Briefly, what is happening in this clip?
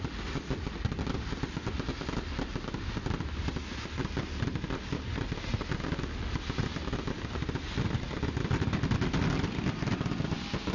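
Fireworks display: a dense, continuous volley of bangs and crackling from bursting aerial shells and crackle stars, with no let-up.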